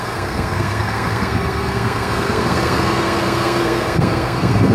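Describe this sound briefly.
Engines running: a steady engine hum.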